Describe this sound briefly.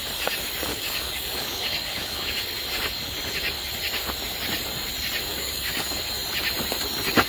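Steady night chorus of crickets, a thin even trill.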